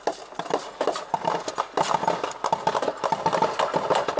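Sharp cracks at irregular intervals, the loudest five in the first two seconds, among a dense clatter of smaller knocks and rattles. These are the sounds of gunfire and of gear rattling in a Humvee during a firefight.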